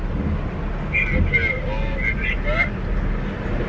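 Steady low rumble of a car heard from inside the cabin, with a faint voice in it.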